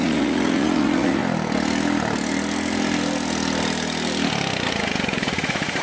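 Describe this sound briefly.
Longtail boat's 13.5 HP 405cc single-cylinder engine, converted to run on LPG, running hard with a steady drone.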